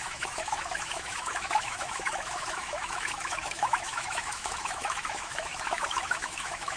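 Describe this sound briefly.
Aquarium water trickling and bubbling steadily, a dense patter of small pops and splashes with no let-up.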